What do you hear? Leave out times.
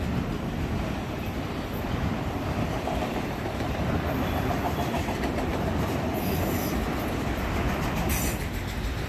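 Autorack freight cars rolling past close by: a loud, steady rumble of steel wheels on the rails.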